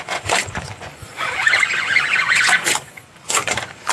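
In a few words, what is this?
fishing reel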